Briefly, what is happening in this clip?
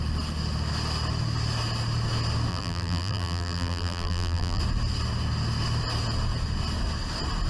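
Boat under way: wind buffeting the microphone with a steady low rumble, over the rush of the bow wave breaking against the hull.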